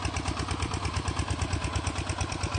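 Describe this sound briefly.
Hand tractor's Kubota RT140 Plus single-cylinder diesel engine running steadily with a fast, even firing beat.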